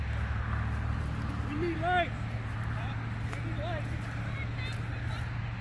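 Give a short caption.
A steady low drone of a vehicle engine idling, with faint voices talking at a distance.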